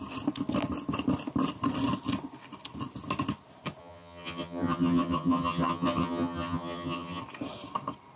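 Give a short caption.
Hamster digging and scratching through shredded paper bedding inside a cardboard tube.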